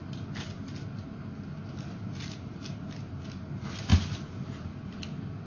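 Silicone spatula scraping and pushing thick chocolate batter around a metal pan, with scattered soft scrapes and taps. One sharper knock about three and a half seconds in, the loudest sound.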